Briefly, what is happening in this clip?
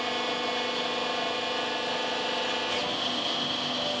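Hydraulic press pump motor humming steadily while the ram crushes two hydraulic bottle jacks.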